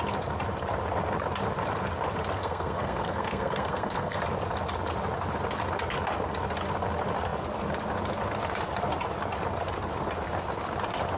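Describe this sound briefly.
Fire crackling.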